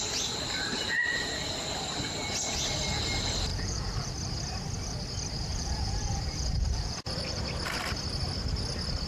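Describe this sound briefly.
Natural field ambience: a steady, high-pitched insect drone.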